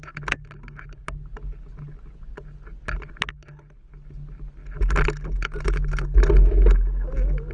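Boat engine running as a steady low hum, heard through the GoPro's housing, with many sharp knocks and clicks as the camera rig is handled on deck. From about halfway, a loud rushing and splashing as the rig goes over the side into the sea.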